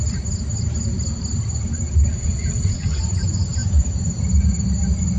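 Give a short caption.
Steady chorus of insects buzzing in several high pitches at once.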